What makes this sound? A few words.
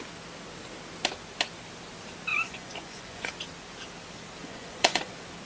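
kitten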